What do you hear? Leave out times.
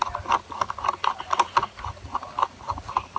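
Small knocks and clicks as a white plastic three-pin switched wall socket is handled and pushed back into place.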